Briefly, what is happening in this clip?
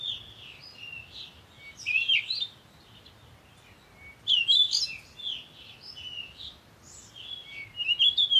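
Small songbirds chirping and twittering in short, scattered phrases.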